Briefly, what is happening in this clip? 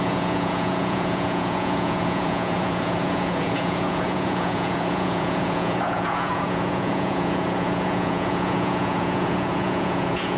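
An engine running steadily at one speed, a constant even hum with no revving.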